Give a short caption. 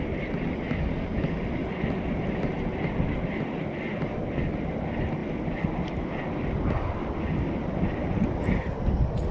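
Wind buffeting the microphone in a steady, fluctuating rumble.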